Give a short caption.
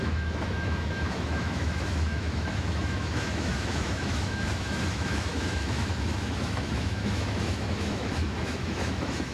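A freight train of covered hopper cars rolling past, its wheels clicking again and again over the rail joints above a continuous rumble.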